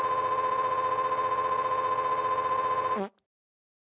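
A loud, steady buzzy tone held on one pitch for about three seconds, then cut off suddenly.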